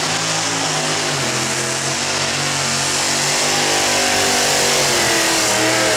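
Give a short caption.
Two-wheel-drive pulling truck's engine at full throttle, dragging the sled down the track. Its pitch steps up and down over a wide rasp of noise.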